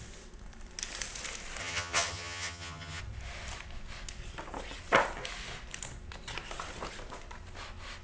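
Hands opening a hardcover picture book and turning its pages on a tabletop: paper rustling and small handling clicks, with one louder page-turn swish about five seconds in.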